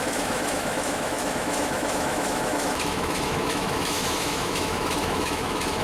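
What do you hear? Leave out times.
Class 25 diesel-electric locomotive's Sulzer six-cylinder diesel engine running, a steady rapid pulsing throb.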